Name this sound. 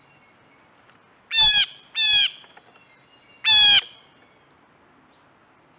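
blue jay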